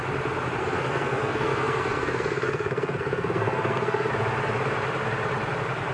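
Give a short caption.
Motorcycle engine idling steadily, with other motorcycles running in the background.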